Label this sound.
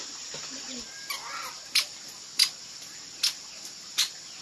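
knocking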